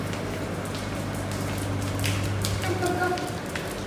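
Light footsteps in flip-flops on a tiled floor, with a few faint taps, over a steady low hum.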